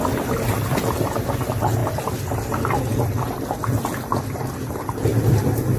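Watery mutton curry boiling in a clay pot, its bubbles popping in quick, irregular small pops.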